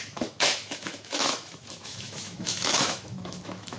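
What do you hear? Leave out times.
Bubble wrap and plastic packaging being pulled off and handled, crinkling and crackling in irregular bursts.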